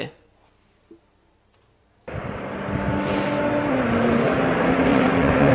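A short silence, then about two seconds in a loud steady rushing noise with a low hum starts abruptly and carries on, like a vehicle's engine running.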